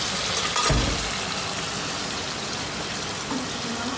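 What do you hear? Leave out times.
Chicken pieces frying in a stainless steel pan on a gas hob: a steady sizzle, with a metal spoon scraping and knocking against the pan as it is stirred.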